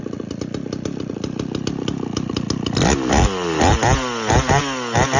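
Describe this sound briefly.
Shindaiwa E350AV 35cc air-cooled two-stroke chainsaw running.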